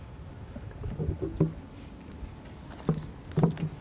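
Newspaper pages rustling as they are handled and turned, with a few short, soft sounds about a second in and near the end, over a steady low background hum.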